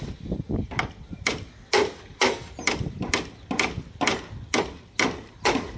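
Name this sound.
hammer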